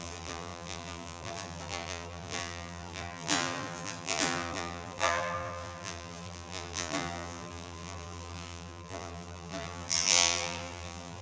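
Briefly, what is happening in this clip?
Scattered metallic clicks and clanks, a dozen or so at uneven intervals, from a chain-clamped pipe drilling machine being handled and adjusted on a steel sprinkler pipe. No motor is running.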